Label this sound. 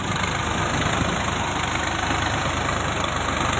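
tractor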